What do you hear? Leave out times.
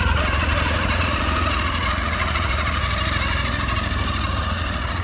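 Electric motor and geared drivetrain of an RC rock crawler whining steadily as it climbs a steep rock slope, over a steady low hum.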